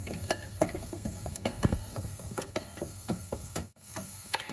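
A spatula stirring onions, curry leaves and dal frying in oil in a stainless steel kadai: irregular clicks and scrapes of the spatula against the pan over a steady sizzle. The sound drops out for an instant about four seconds in.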